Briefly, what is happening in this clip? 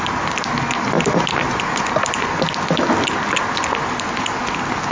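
Kitten licking runny raw egg yolk off a ceramic dish: a long run of small wet tongue clicks and lapping sounds.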